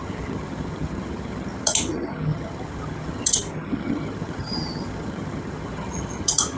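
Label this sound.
computer mouse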